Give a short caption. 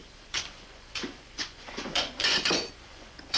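Crockery and cutlery clattering at a breakfast table.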